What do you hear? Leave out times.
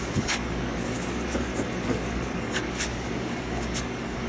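Scattered soft rustles and light taps of a brush and fingers working on a painted canvas.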